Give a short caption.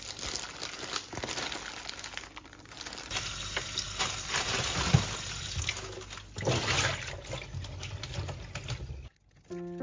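Kitchen tap running into a stainless steel sink while wild garlic leaves are rinsed in a salad spinner basket. Before it come a few sharp clicks and knocks.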